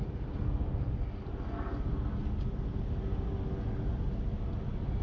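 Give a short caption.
Steady low rumble of congested road traffic: a line of cars idling and creeping along a viaduct.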